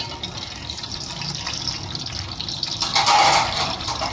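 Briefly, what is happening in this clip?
Whole spices sizzling in hot ghee in a metal pot, with a metal slotted spoon stirring and scraping against the pot.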